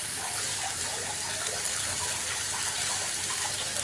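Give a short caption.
Turkey breast sizzling on a grill grate over hot charcoal: a steady hiss with no let-up.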